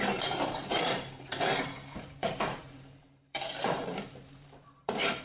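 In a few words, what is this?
spoon in pot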